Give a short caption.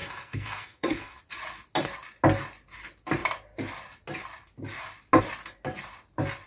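Wooden spatula scraping and stirring dry whole spices in a nonstick frying pan.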